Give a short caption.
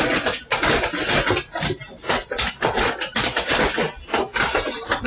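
Tissue paper and a shopping bag crinkling and rustling as items are rummaged out: a dense, irregular run of sharp crackles.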